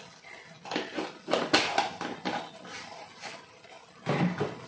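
A scattered run of light clicks and knocks from kitchen utensils and spice containers being handled, then a duller knock near the end.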